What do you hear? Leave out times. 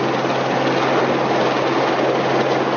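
Helicopter hovering overhead with a steady turbine and rotor drone.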